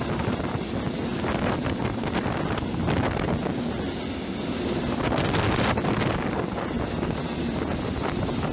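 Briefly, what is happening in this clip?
Freight train wagons rolling past close by: a loud, steady rumble of steel wheels on rail, broken by repeated clicks and clatter as the wheelsets pass over rail joints.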